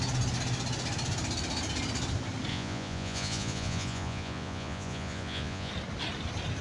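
A boat engine running with a steady low drone under a broad wash of noise; the high hiss drops away a little under two and a half seconds in.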